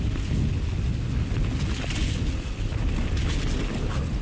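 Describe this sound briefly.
Wind buffeting the camera microphone on a fast downhill mountain bike run, with the bike clattering and rattling over rough, wet ground.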